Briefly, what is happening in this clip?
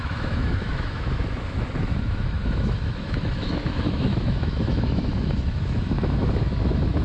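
Heavy wind buffeting on the microphone over motorcycle engine and tyre noise while riding at road speed.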